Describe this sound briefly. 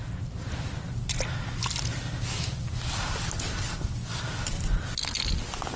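Ice crunching and scraping in an iced-over ice-fishing hole: irregular crunches and scrapes.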